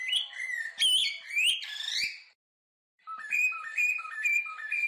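Bird-like whistled chirps: quick sweeping up-and-down whistles for about two and a half seconds, a short pause, then a run of rising stepped notes repeated about four times.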